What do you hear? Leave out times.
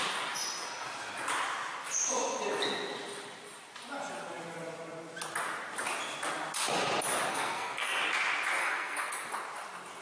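Table tennis ball clicking off paddles and the table in quick rallies, with pauses between points.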